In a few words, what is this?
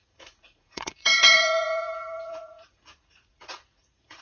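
chime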